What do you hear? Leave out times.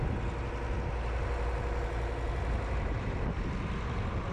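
Diesel engine of farm loading machinery running steadily, with its note shifting a little now and then.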